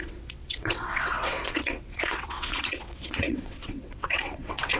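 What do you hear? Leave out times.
Close-miked eating of roasted chicken and pickled vegetables.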